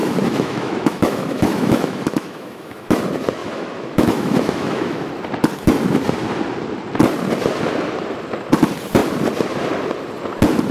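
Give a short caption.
Total FX Royal Thunder Pro firework cake firing a rapid sequence of shots.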